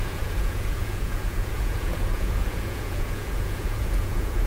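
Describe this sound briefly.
Steady low rumbling noise with a faint hiss and no distinct events.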